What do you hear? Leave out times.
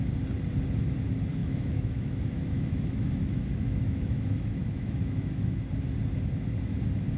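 Steady in-cabin noise of a Boeing 737 airliner descending to land: a constant low rumble of the jet engines and rushing air, with a steady hum over it.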